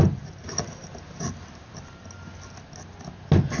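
Light handling knock and a few faint metallic clicks from the piston of a 1989 Yamaha YZ80 two-stroke being rocked by hand in its cylinder bore. It barely moves, which the owner takes to mean it possibly just needs a set of rings.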